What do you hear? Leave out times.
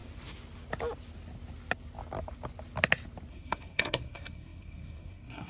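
Kitchen knife slicing king oyster mushrooms on a cutting board: irregular knocks and clicks as the blade goes through and strikes the board.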